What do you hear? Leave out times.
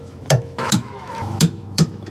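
Hand tools working on metal wheel-hub and suspension parts during reassembly.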